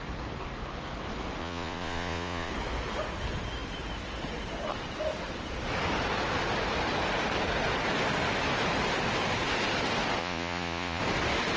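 Sea surf washing against a rocky shore, with wind on the microphone; the rush of water grows louder about halfway through.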